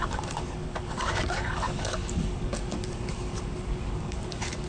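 Light clicks and scratches of thick clear-plastic trading cards being handled and set down on a card mat, with a faint steady hum underneath.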